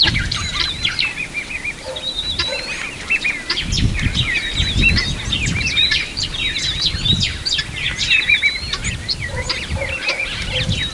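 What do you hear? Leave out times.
Many wild birds chirping and calling together.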